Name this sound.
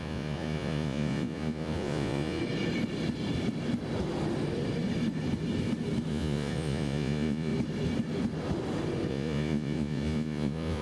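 train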